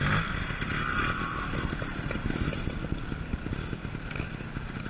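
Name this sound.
motorcycle engine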